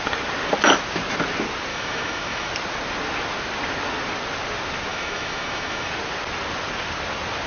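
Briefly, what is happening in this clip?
A few light clicks of small steel five-sided cutting broaches knocking together as one is picked from the set.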